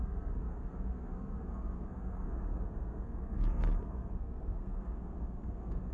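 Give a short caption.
Steady engine and road noise of a vehicle on the move.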